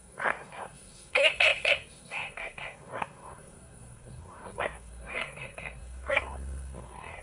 綠屋民宿, 桃米里 Taiwan - Frogs
Frogs chirping, Ecological pool
Zoom H2n MS+XY
Puli Township, Nantou County, Taiwan